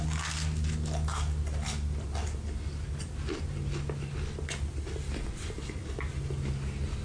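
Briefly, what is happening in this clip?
Close-miked chewing and biting: mouthfuls of crusty garlic cheese bread and creamy fettuccine Alfredo, with irregular crunches and wet mouth clicks over a low steady hum.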